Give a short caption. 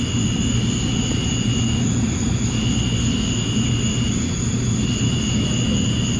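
Night insects trilling.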